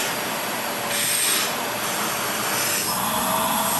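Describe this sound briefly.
Shark upright vacuum cleaner running with a steady whine while its hose wand sucks at a bare foot.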